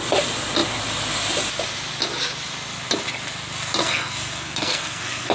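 Metal spatula scraping and knocking against a steel wok while stir-frying minced pork and sataw beans, over a steady sizzle. The spatula strikes the pan about seven times, roughly once a second.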